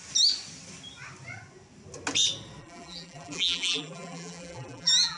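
Young Horsfield's babbler (pelanduk semak, cingcoho) calling: about five short, high chirps that fall in pitch, spaced irregularly, two of them in quick succession near the middle.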